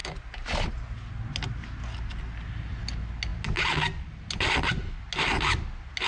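Flat file scraping across a chainsaw chain's rakers (depth gauges) through a depth-gauge guide, lowering them about half a millimetre. A few light clicks as the file and guide are set on the chain, then four rasping strokes in the second half.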